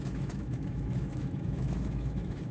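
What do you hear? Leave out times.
Car driving on an unpaved dirt road, heard from inside the cabin: a steady low rumble of engine and tyres on the gravelly surface, with occasional brief knocks and rattles from the bumps.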